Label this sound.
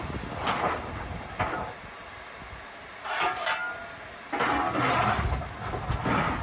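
steam locomotive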